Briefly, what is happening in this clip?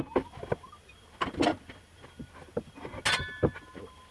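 Rough-sawn wooden planks being stacked by hand on a wooden deck: a string of hollow wooden knocks as boards are set down, one of them ringing briefly.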